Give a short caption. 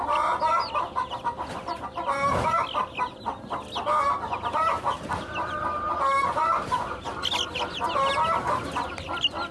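A flock of five-week-old chicks peeping and calling nonstop, many short overlapping chirps, with a faint steady hum underneath.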